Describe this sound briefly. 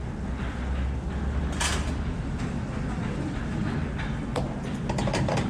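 Utensils and cookware at a cooking station clicking and knocking now and then over a steady low hum.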